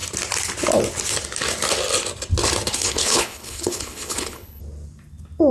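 Plastic wrapper of a mini collectible packet being crinkled and torn open by hand, in crackly bursts for about four and a half seconds before it stops.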